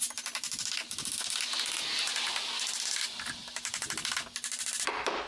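A rapid, typewriter-like run of light clicks and rattling. Then, from about four and a half seconds in, a few sharp hammer taps drive wooden plugs into glued, stripped screw holes in a wooden tool box.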